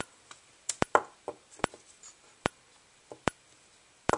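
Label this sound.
strobe light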